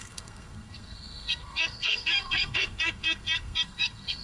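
Tianxun TX 850 metal detector giving a faint steady high tone, then about a dozen quick beeps in a row, about four or five a second, from about one and a half seconds in. This is the detector's signal as a 2-euro coin is passed in front of the coil at about 40 cm in all-metal mode, where it still detects the coin.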